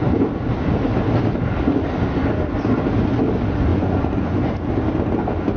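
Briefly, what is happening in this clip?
A JR 207 series 900-subseries electric commuter train running along the line, heard from inside the driver's cab: a steady rumble of wheels on rail with light clicking.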